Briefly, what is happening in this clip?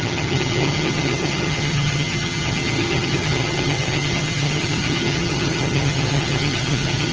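1976 Hoover 620 top-loading washer running steadily through its wash agitation, its motor and transmission humming as it churns a load of laundry in water.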